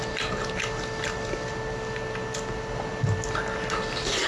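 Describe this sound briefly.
Someone eating melted cheese and bacon with a fork: scattered clicks of the fork against the plate and wet chewing and smacking.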